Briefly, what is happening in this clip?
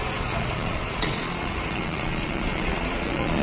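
A few sharp taps and scrapes of a metal spoon and fork against a ceramic plate while eating.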